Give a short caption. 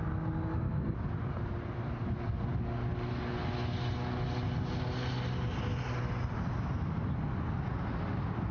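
ICE high-speed electric train running on the track: a steady rush of rolling and air noise with several humming tones that shift slightly in pitch.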